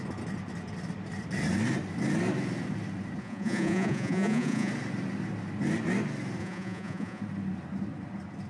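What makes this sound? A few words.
car engine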